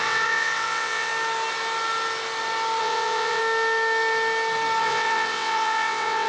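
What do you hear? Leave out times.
Plunge router working as a CNC spindle, running at high speed with a steady high whine while it carves a pattern into a pine board. A lower hum comes and goes in short spells.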